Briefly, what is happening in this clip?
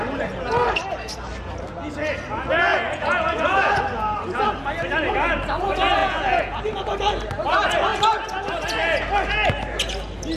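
Players and spectators shouting and calling out across a small-sided football match, with several sharp thuds of a football being kicked and bouncing on the hard court.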